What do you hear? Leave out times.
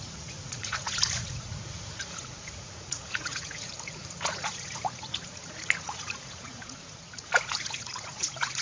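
Hands rinsing raw fish in a shallow stream: water splashing and dribbling in irregular strokes.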